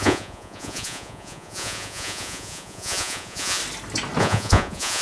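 Knocks and clatter of kitchen work: a few sharp knocks at the start, scattered handling noises, and a heavy thump near the end.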